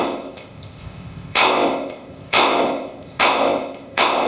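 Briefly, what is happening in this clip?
.22 Walther GSP target pistol shots heard from beside the target.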